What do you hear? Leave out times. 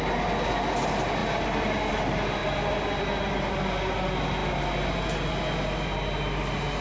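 Alstom Metropolis C830 metro train running, heard from inside the car: a steady rumble of the wheels on the track with a constant high whine.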